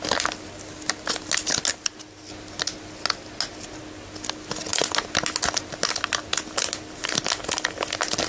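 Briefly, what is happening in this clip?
Scissors snipping into a foil powder sachet.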